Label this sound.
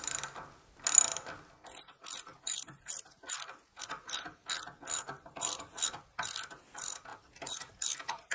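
ratchet wrench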